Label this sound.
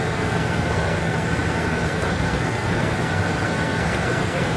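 machine hum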